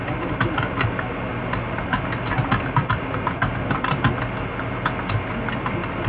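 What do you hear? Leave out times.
A steady low mechanical hum with frequent irregular clicks and crackles over it.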